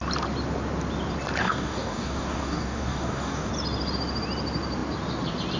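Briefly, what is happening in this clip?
A dog wading in shallow river water.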